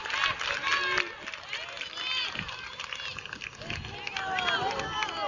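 Several women's high-pitched shouts and cheers overlapping, celebrating a goal, with scattered sharp clicks.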